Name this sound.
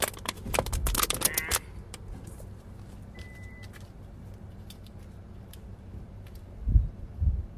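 plastic bottles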